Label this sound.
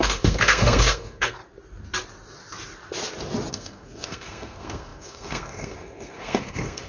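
stepladder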